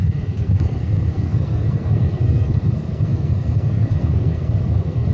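Steady low rumble of a car driving along, heard from inside the cabin.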